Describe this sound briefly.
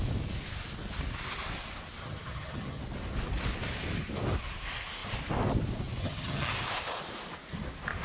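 Skis carving down soft spring corn snow, the edges scraping and hissing in swells with each turn, under heavy wind noise on the microphone.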